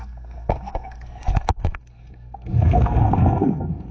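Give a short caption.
Underwater sound of a diver's regulator.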